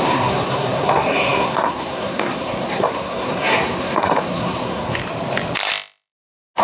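Steady hiss of outdoor background noise with scattered light clicks and scrapes. It cuts out to complete silence twice for about half a second, each time just after a short, loud hiss.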